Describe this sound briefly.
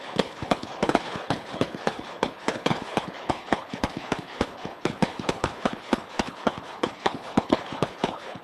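Epic Fireworks Lion's Wrath, a 54-shot consumer firework cake, firing in rapid succession.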